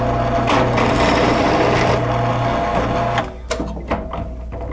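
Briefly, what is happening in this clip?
Millrite vertical mill used as a drill press: the spindle motor runs steadily while a drill bit cuts into a metal part.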